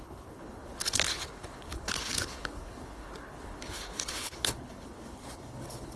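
Fixed-blade knife cutting a strand of twine, in three short strokes with a sharp click just after the third.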